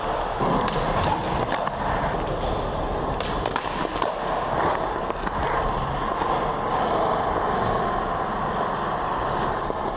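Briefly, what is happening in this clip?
Skateboard wheels rolling steadily on smooth concrete, broken by repeated sharp clacks of the board's tail popping and the deck landing.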